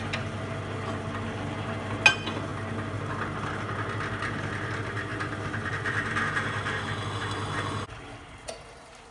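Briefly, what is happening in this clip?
Pillar drill running, drilling out a broken bolt in an engine mount bracket with a small bit, with a few sharp metallic knocks and a rising cutting hiss as the bit bites.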